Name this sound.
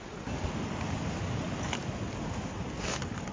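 wind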